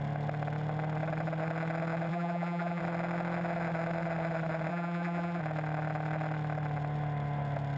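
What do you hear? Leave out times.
Kawasaki Ninja 650's parallel-twin engine running at low revs while the bike rolls along.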